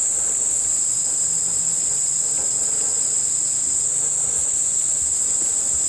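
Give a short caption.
Steady chorus of crickets and other insects: a continuous high-pitched drone.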